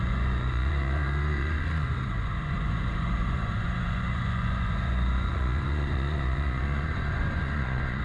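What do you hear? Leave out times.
Motorcycle engine running under way over a steady rush of wind and road noise.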